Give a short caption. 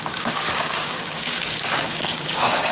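Silver foil fringe and glitter-cardstock letters of a party banner rustling and crinkling as they are handled, with many small sharp crackles.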